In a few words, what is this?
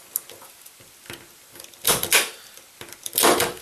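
punch-down tool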